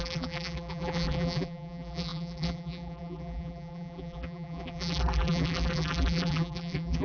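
A puppy crunching and chewing a hard pretzel, in two spells of quick crackly crunches with a lull between them.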